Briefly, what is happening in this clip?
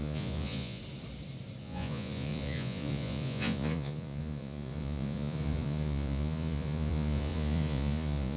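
City bus running along the road, heard from inside: a steady low engine and road rumble.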